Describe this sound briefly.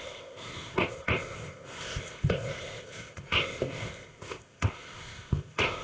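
Strips of tape pulled from a roll and pressed onto a cardstock panel, with scattered taps, rustles and knocks of paper being handled on a tabletop.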